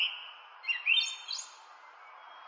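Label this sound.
bird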